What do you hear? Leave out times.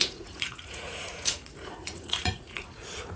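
Close-miked wet chewing and lip-smacking of a person eating rice and chicken rendang by hand: short sticky clicks and smacks come irregularly, in clusters with quieter chewing between them.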